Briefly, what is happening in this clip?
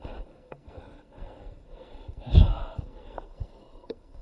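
A hiker breathing hard in short, regular puffs while walking uphill on a forest trail.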